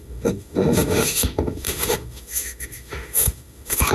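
Rubber tie rod boot being slid and worked over a steel inner tie rod: soft rubbing and scraping, broken by a few sharp clicks of the parts knocking.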